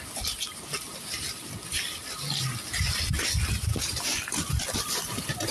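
Goat kids browsing on cut leafy branches: leaves and twigs rustling and crackling in irregular snaps as they pull and chew, with a few low thuds from about three seconds in.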